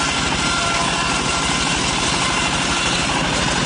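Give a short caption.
Homemade bandsaw mill running steadily, its blade cutting lengthwise through a teak log.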